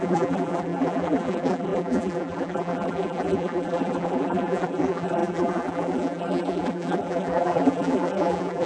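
Steady running noise of a miniature passenger train rolling along its narrow-gauge track, heard from aboard one of its cars.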